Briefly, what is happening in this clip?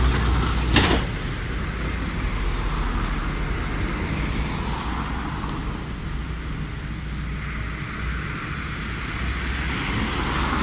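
Heavy diesel machinery running steadily with a low engine hum.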